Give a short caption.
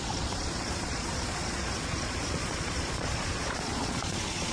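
Steady rushing of flowing water, with a few faint clicks over it.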